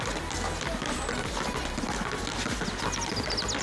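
Several basketballs being dribbled on a hard outdoor court: many overlapping bounces, several a second, in no fixed rhythm.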